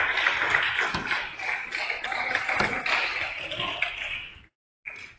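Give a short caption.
Table tennis rally: the ball clicks sharply again and again off bats and table, over a steady background hiss.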